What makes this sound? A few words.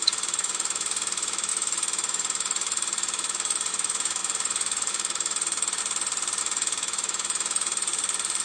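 hiss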